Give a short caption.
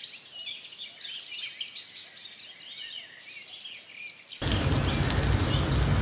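Birds chirping and singing, with many short overlapping calls.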